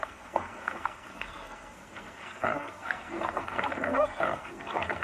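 Wild boar grunting as it roots through crusted snow: irregular short sounds, with a couple of brief pitched squeals a few seconds in.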